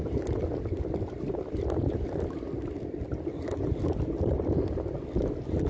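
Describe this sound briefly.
Small waves sloshing and lapping against shoreline rocks in an uneven, fluctuating wash.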